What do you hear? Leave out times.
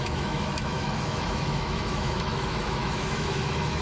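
Chicken kabab deep-frying in a large kadai of hot oil, sizzling steadily over a constant low roar, with a few light clicks.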